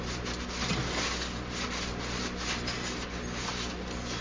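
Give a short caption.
A few light clicks and rustles from gloved hands working in a pickup's engine bay, over a steady low hum.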